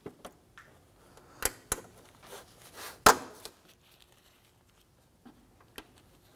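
Plastic push clips being pressed home into a plastic bumper cover panel: a scattered series of short, sharp plastic clicks and snaps, the loudest about three seconds in.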